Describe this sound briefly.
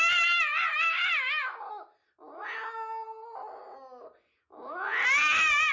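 A man imitating two cats fighting with his voice: four drawn-out, wavering yowls in a row.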